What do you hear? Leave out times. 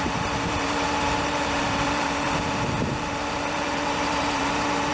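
A 2009 International 7500 truck's diesel engine runs steadily.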